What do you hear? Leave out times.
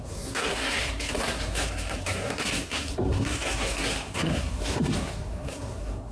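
Kittens scuffling and batting a small toy on wooden decking.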